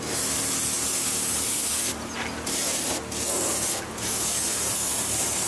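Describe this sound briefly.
Compressed-air gravity-feed spray gun spraying paint.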